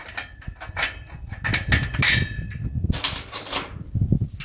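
Aluminium rails and a steel bolt clinking and knocking as the bolt is worked through the joined square tubes: a run of irregular metallic clicks, the loudest about two seconds in.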